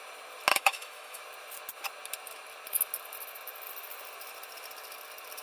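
Clicks and light clatter of small metal hardware, tools and a 3D-printed plastic part being handled on a worktable: two sharp clicks a little under a second in, a few more about two and three seconds in, then a quick run of faint ticks.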